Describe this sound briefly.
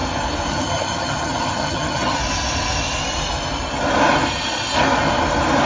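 A homemade compressed-air-fed propane forge burner.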